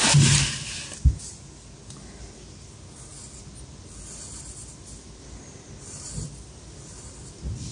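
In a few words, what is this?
pencil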